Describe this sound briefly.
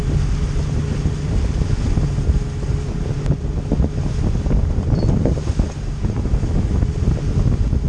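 Boat's outboard motor running with a steady hum, with wind buffeting the microphone and water rushing past the hull.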